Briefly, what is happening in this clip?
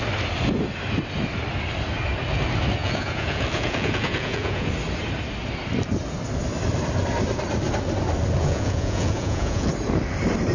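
Fast double-stack container train passing close by: a loud, steady rush of wheels on rail with clickety-clack.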